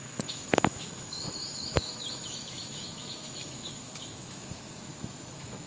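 Steady high-pitched insect drone over outdoor background noise, with a short warbling bird call about one and a half seconds in. Near the start come a few sharp clicks, the loudest three in quick succession, and one more about two seconds in.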